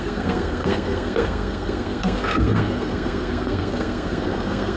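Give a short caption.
Thick cream sauce with shrimp and mussels simmering in a frying pan, bubbling with small scattered pops, and now and then the scrape and knock of a utensil stirring it.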